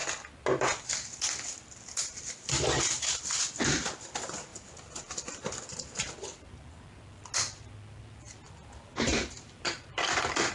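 Small plastic zip-lock bags crinkling and clicking as they are handled, opened and pressed shut, in short irregular spells with a sharp click about seven and a half seconds in.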